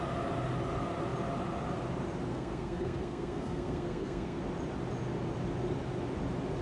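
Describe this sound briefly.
Double-deck Sydney Trains electric train pulling out of the platform and gathering speed.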